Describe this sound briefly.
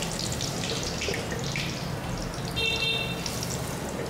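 Marinated chicken lollipops deep-frying in hot oil: a steady sizzle with scattered crackles and pops, the raw pieces freshly in the oil and bubbling hard.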